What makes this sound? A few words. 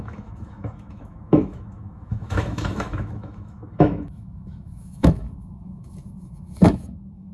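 knocks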